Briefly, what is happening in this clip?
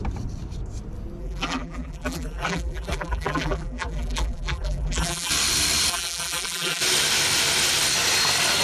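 Clicks and metal knocks from hand tools.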